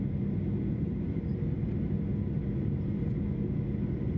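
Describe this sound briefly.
Steady cabin noise of a Boeing 737-800 on approach, heard from a window seat beside the wing: the CFM56 jet engines' drone and the rush of airflow, with a steady low hum and a faint higher whine.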